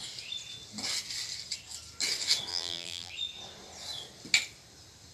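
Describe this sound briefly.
Scattered scrapes, rustles and knocks of soil being worked by hand in terracotta pots, with a few short bird chirps.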